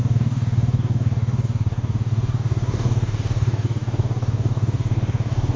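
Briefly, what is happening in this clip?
ATV engine running steadily at low speed as the quad wades through deep water, with water sloshing and splashing around it.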